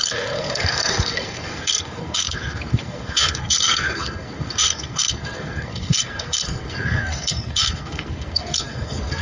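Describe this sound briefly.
Bicycle rolling along a paved path, its parts clicking and rattling in sharp irregular ticks over a low rumble.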